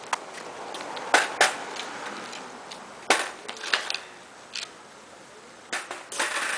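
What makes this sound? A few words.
skateboard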